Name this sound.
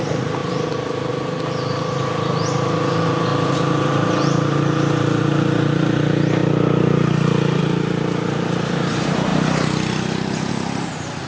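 vehicle engine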